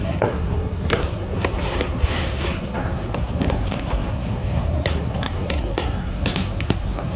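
Bento preparation by hand: scattered light clicks and taps over a steady low hum, with a sharp knock about half a second in and a heavier thump near the end.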